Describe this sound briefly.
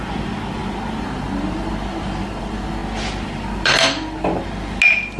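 A few sharp clinks from a glass spice jar of curry powder as it is shaken and tapped over a dish.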